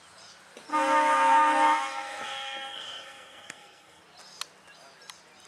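Ground siren sounding for about a second, then dying away over the next two, signalling the start of play in an Australian rules football match.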